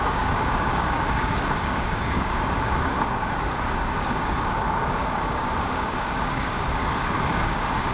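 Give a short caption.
Steady road noise inside a moving car's cabin: tyres running on asphalt with the engine underneath, even and unbroken at cruising speed.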